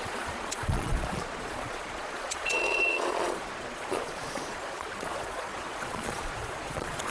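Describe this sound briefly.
Steady rush of a fast-flowing river running over rock.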